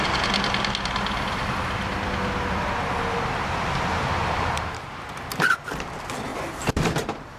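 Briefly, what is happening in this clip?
Ford Explorer Sport Trac's 4.0-litre single-overhead-cam V6 idling steadily.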